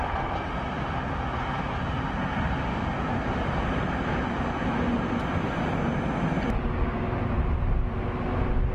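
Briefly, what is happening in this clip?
Freight train of empty open ballast wagons rolling past on the rails and drawing away, with a steady mass of wheel and wagon noise.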